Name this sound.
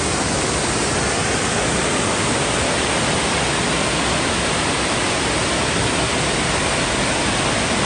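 waterfall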